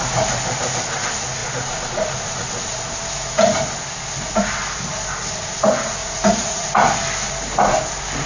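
Cutlery clinking and scraping on a plate about six times over a steady hiss, the loudest clink a little past the middle.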